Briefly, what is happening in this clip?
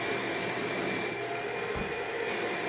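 Paint spray gun spraying shellac-base primer: a steady hiss of air and atomised primer over the constant whine of its air supply. The hiss drops out briefly a few times as the trigger is let off between passes, while the whine runs on.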